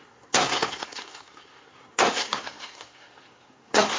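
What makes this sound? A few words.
shotgun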